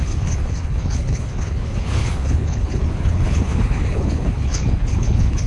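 Wind buffeting the microphone of a phone riding on a moving horse-drawn cart: a loud, steady low rumble, with faint scattered ticks above it.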